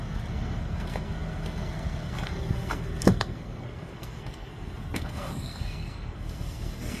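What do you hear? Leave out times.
Steady low rumble of an idling engine.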